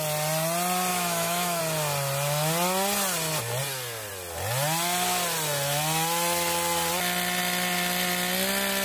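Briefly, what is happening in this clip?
Two-stroke chainsaw carving wood, its engine pitch dipping and recovering again and again as the chain bites into the cut and is eased off.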